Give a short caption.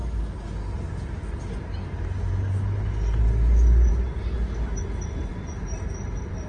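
Scania K230UB OmniLink bus's five-cylinder diesel idling while stationary, heard from inside the passenger saloon.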